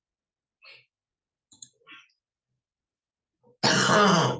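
A few faint clicks, then, about three and a half seconds in, a loud breathy burst of exhaled breath from the lecturer close to the microphone, lasting about a second, with a short second puff right after it.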